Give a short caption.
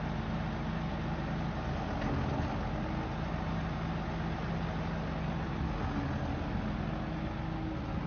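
Diesel engine of a 1986 Volvo front-loader garbage truck running steadily while it handles a steel commercial bin.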